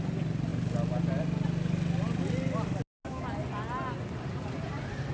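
Motorcycle engines idling with a steady low hum under the chatter of a roadside crowd. The sound drops out completely for a split second a little past halfway, then the crowd voices go on.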